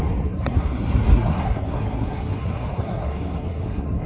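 Steady low rumble of a vehicle in motion, with a single sharp click about a second in.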